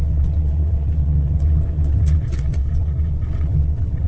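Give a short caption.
Steady low rumble of a car driving slowly along a paved street, with a few faint clicks.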